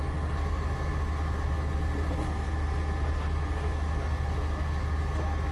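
Diesel railcar running, a steady low engine drone with a few constant humming tones over even rolling noise.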